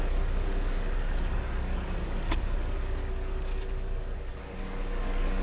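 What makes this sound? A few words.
truck engine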